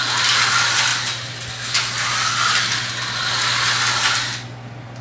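Tyco HO slot cars running laps on a plastic track: an electric motor whine with a buzzing hiss that swells and fades as the cars come round, with a few sharp clicks. It stops suddenly about four and a half seconds in.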